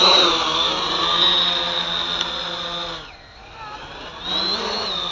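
XK X350 quadcopter's motors and propellers spinning up with a rising whine and running steadily, then winding down a little past three seconds in and spinning up again about a second later.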